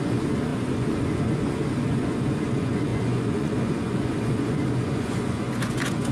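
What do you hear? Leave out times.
A machine running steadily with a dense low rumble.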